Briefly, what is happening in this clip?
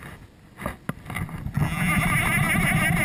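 A few soft taps as fly line is handled.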